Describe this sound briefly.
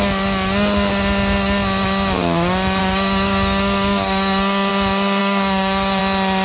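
Echo CS-620P two-stroke chainsaw cutting firewood: it runs at high revs with the pitch dipping again and again under load.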